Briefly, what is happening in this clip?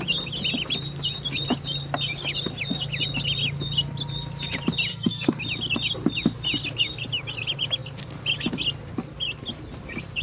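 A brood of newly hatched Pekin ducklings peeping constantly in quick high chirps, with scattered clicks of their bills pecking at a plastic feed dish.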